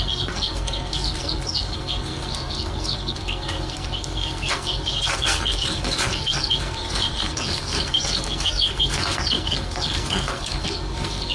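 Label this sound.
chicks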